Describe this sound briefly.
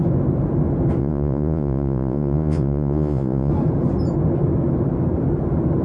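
Cabin noise inside a Boeing 737 MAX 8 airliner: the steady rumble of its CFM LEAP-1B turbofan engines and the airflow, with a steady low hum and a few faint ticks.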